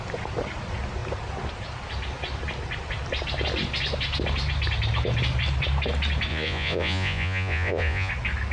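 Gulping water from a plastic bottle, a swallow about every second. Behind it, a rapid even chirping trill runs from about two seconds in almost to the end.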